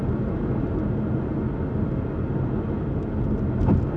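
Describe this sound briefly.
Steady low rumble of a car's tyres and wind noise at highway speed.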